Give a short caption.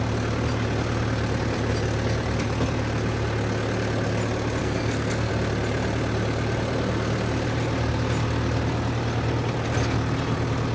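Mahindra Yuvo 575 DI tractor's four-cylinder diesel engine running steadily, heard close up from the driver's seat as the tractor drives across tilled ground.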